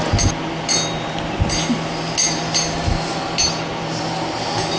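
Kitchen knife cutting rolled-out bread dough into strips on a granite countertop: several light clinks and taps, a second or less apart, as the blade goes through the dough and meets the stone.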